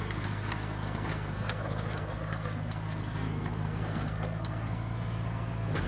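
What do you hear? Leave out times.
Heavy earthmoving machine's engine running steadily, with occasional clanks.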